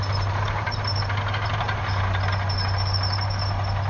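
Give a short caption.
Heavy diesel construction machinery running steadily with a deep engine drone.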